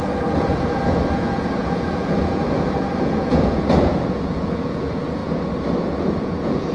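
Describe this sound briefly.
An MI09 double-deck RER electric train pulling out of an underground station: a steady rumble of wheels on rail with several steady whining tones from the traction equipment.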